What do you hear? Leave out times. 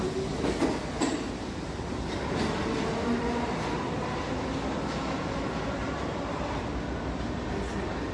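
New York City subway train running through an underground station: a continuous rumble of wheels on rail.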